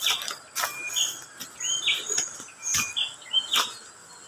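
Footsteps crunching on dry leaf litter while walking, one step every half second or so, the sharpest near the end. Birds chirping repeatedly in the background.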